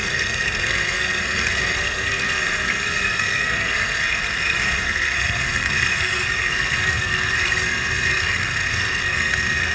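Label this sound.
zipline trolley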